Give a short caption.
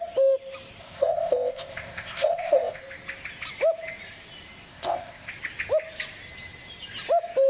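Birds calling.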